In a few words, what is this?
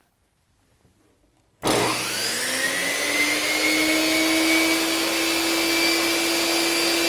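table saw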